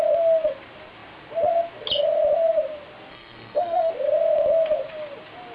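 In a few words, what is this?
pigeon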